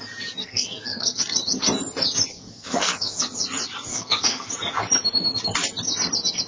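Small birds chirping in quick, repeated high notes, over scattered scuffs and rustles.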